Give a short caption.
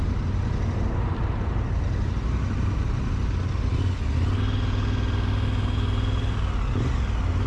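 Motorcycle engine running while riding, heard from the saddle, with its note rising and falling several times as the rider works the throttle and gears, over steady road noise.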